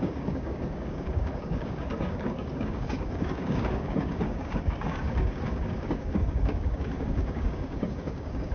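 Narrow-gauge steam locomotive Welsh Pony and its train running, heard from the tender: a steady rumble and rattle of wheels on rails with scattered sharp clicks.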